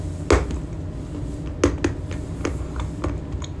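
Crunchy almond snack being chewed close to the microphone: a sharp crunch about half a second in, then several smaller, irregular crunches.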